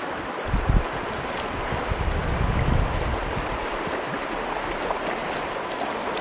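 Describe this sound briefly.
Steady rushing of a fast, shallow mountain stream running over rocky riffles.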